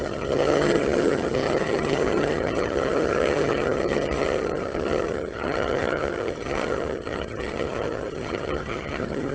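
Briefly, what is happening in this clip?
Skis scraping and carving over packed snow on a downhill run.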